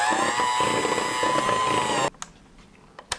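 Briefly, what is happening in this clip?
Electric hand mixer beating powdered-sugar and butter frosting: a few clicks and knocks.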